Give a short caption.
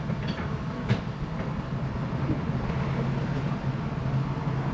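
SANY hydraulic excavator's diesel engine running steadily as it digs.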